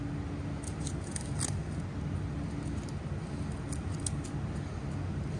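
Knife blade cutting the tape off a coil of pyrometer gauge wire: a few short, sharp cutting strokes a second or two in and again just after three and a half seconds in, over a steady low hum.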